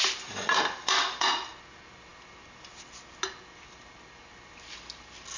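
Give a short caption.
A thin metal tube clattering and clinking against a steel welding table and a steel bar as it is turned and set in place.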